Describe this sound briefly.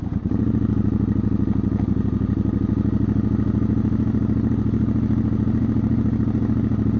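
Triumph Scrambler motorcycle engine running steadily as the bike rides along a dirt path.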